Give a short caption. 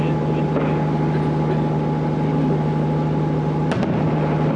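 A steady motor drone with a constant low hum and a fainter higher tone, over people talking. A few sharp firework bangs break through now and then.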